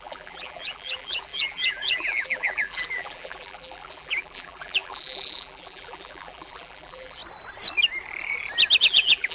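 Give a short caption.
Birds chirping in a natural outdoor soundscape over a faint steady hiss.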